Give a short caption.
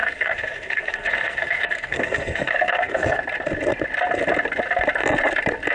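River water heard through a submerged camera.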